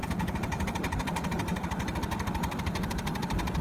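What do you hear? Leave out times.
Ride-on scale steam locomotive of the Pacific (4-6-2) type running along a miniature railway, heard from the car just behind it: a fast, even rattle of the engine and wheels on the track that holds steady throughout.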